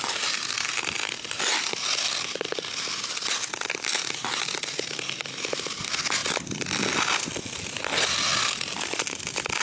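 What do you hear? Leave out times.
Hockey skate blades scraping and carving across hard outdoor ice, heard close to the ice as a continuous crackling hiss that swells and dips with the strides.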